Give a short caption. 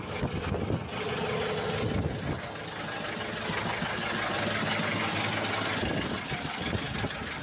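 Outrigger fishing boat's engine running steadily under strong wind buffeting the microphone.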